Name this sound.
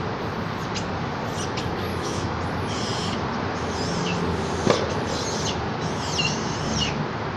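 animal calls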